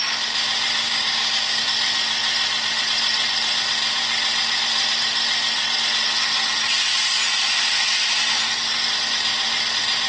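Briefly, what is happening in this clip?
Scale model of a Plasser & Theurer 09-3X tamping machine running slowly along the track with a steady whir.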